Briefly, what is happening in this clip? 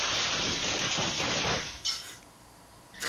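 Glass and debris shattering and crunching as a pickup truck moves through a store's smashed storefront.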